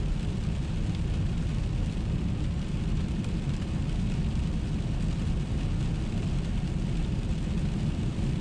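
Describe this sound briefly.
Steady road noise inside a moving car on a wet road in the rain: a low rumble of engine and tyres under a hiss of tyres on wet pavement and rain on the windshield.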